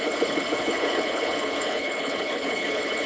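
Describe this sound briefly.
Small benchtop metal lathe running, a steady high whine from its motor and gearing while it turns an aluminium part.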